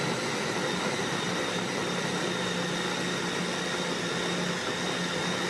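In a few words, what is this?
food chopper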